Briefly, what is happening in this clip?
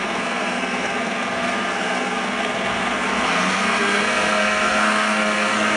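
Electric stand mixer running, its beater churning cookie dough in a stainless steel bowl with a steady motor whine.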